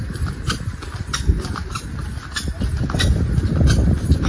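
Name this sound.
footsteps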